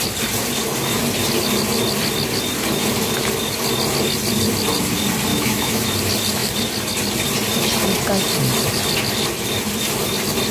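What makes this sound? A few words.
cricket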